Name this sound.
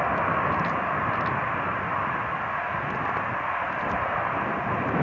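jet airliner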